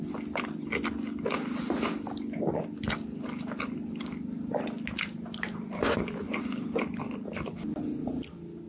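Close-up eating sounds of a mouthful of soft cream cake: wet mouth clicks, lip smacks and chewing at irregular moments. Underneath is a steady low hum, which drops away near the end.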